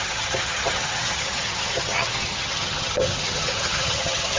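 Chicken frying in a pan on the stove, giving a quiet, steady sizzle. A few light clicks break it, with one sharper knock about three seconds in, as the milk is handled and poured into the glass blender jar.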